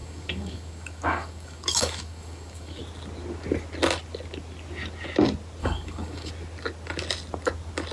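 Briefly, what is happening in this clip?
Close-up eating sounds: chewing and crunching mouthfuls of bacon.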